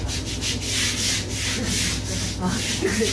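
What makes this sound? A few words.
scrubbing brush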